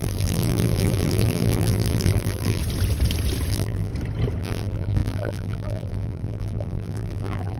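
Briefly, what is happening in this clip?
Tap water running into a stainless steel sink while spring onions are rinsed under it by hand.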